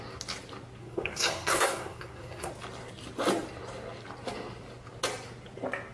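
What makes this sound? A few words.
utensils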